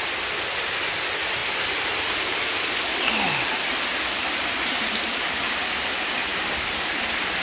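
Snowmelt stream running over rocks inside a snow cave, a steady rush of water.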